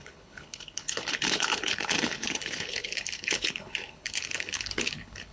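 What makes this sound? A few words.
packaging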